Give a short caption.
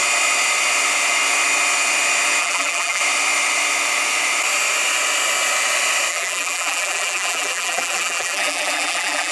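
Electric hand mixer running steadily, its beaters whisking beaten eggs as warm milk is added, a constant motor whine with no change in speed.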